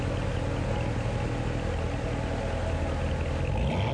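Supercharged 6.2 L LT4 V8 of a 2017 Chevrolet Corvette Z06 idling through its quad exhaust with a steady, pulsing low note, rising in pitch as it revs near the end.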